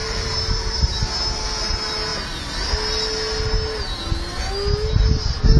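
Small drone's motors and propellers humming in flight, the pitch dipping and gliding back up about halfway through as it changes speed. Wind rumbles on the microphone underneath.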